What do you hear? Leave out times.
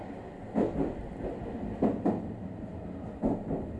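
Meitetsu 3500 series electric train running, heard from the driver's cab: a heavy rumble with rail-joint clicks, carrying the abnormal noise that the uploader cannot identify.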